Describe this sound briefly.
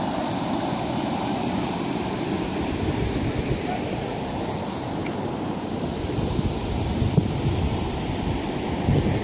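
Flooded river rushing over a low weir: a steady noise of white water.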